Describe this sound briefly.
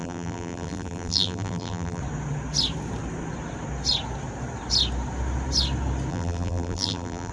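Sparrow chirping.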